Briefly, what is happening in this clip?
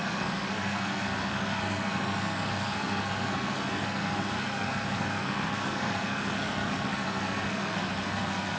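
Heavy engine of the well-plugging rig running steadily.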